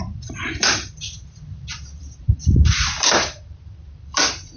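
Handling noise: a few short clicks and knocks with some light rustling as a phone camera is moved about.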